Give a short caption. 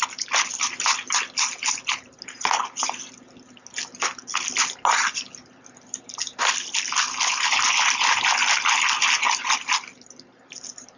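Person slurping and chewing instant ramen noodles eaten with chopsticks from a cup bowl.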